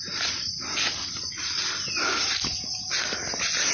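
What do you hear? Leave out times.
Steady high-pitched chorus of insects, with scattered soft knocks of footsteps.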